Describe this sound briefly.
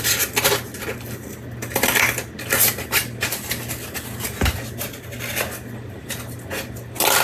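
Scissors snipping through thin cardboard: irregular crisp cuts and rustling as the piece is turned.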